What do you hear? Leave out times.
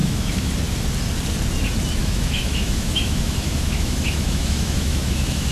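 Small birds calling in short, scattered chirps, some rising and some falling, over a steady low outdoor rumble.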